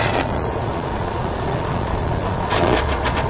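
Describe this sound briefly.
Long-nosed lighter lighting the wick of a toy steam engine's oil-lamp burner.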